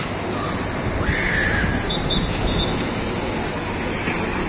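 Steady rush of water running down an open water slide and into the pool as a rider comes down it on an inflatable ring.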